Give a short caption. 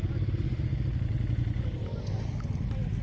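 Several motorcycle engines running and revving across a dirt training ground.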